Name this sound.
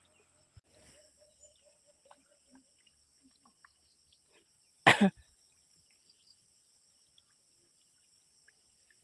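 insects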